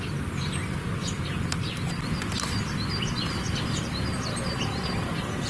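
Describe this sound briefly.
Small birds chirping repeatedly, short high calls scattered throughout, over a steady low background rumble.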